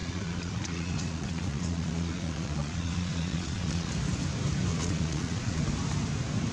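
Steady low rumbling wind noise on the microphone, with a few faint ticks.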